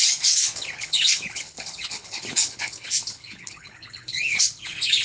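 Several small dogs moving about on a hardwood floor, their claws making quick irregular clicks and scratches, with a short high whine about four seconds in.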